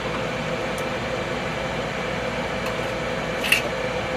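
Steady hum of an air fryer's fan running, with a few short, sharp snips of kitchen shears cutting through chicken wing joints; the loudest snip comes near the end.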